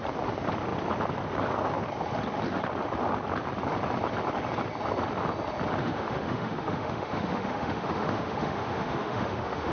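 Wind buffeting the microphone held out of the window of a High Speed Train running at speed, over the steady rushing running noise of the train. The level stays even throughout, with no single event standing out.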